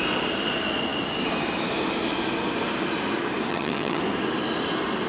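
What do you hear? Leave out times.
New York City subway train running past through the station on the express tracks: steady noise of wheels on rail.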